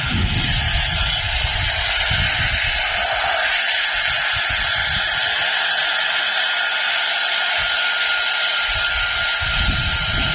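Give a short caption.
Handheld electric air pump running steadily, a rushing whine with high steady tones, as it blows air into an inflatable pool through its valve.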